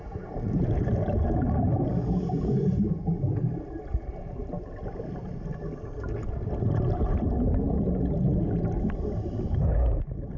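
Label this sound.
scuba bubbles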